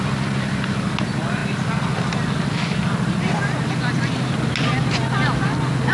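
Distant voices of players and spectators calling and chattering over a steady low hum, with two sharp knocks, the louder one about four and a half seconds in.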